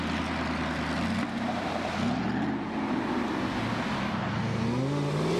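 Pickup truck engines running as the trucks pull in, a steady engine hum at first; near the end one engine revs up, its pitch rising.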